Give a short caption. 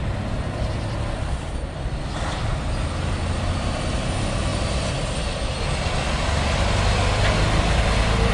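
Diesel engines of tractor-trailers running, with road noise as semi trucks pull past.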